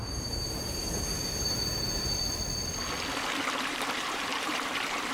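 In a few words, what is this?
vehicle noise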